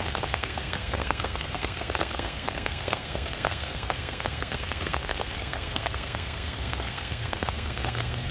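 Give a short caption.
Steady rain falling, with many separate drop hits heard through the even hiss.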